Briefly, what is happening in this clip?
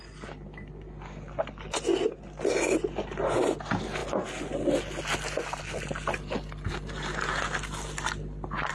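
Close-miked crunching and chewing of raw red chili peppers.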